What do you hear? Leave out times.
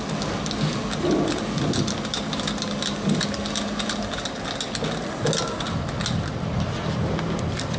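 Scattered clicks and light metallic rattles of a compression tester being unscrewed and handled on a diesel engine, its hose and brass fitting knocking against the engine.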